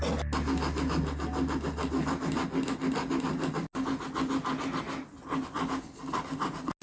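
Small metal rasp filing white cedar wood in quick, repeated scraping strokes. The strokes break off for an instant about three and a half seconds in and stop abruptly near the end.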